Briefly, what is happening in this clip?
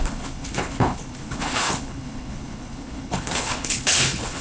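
Packs of 2019-20 Upper Deck O-Pee-Chee hockey cards being torn open, their wrappers crinkling, and the cards handled and set down, in a string of irregular sharp rustles and crackles.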